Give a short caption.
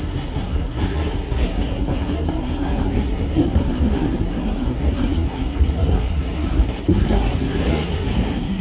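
New York City subway car running along the track, heard from inside the car: a loud, steady rumble with scattered clicks of the wheels over the rails and a faint thin high tone.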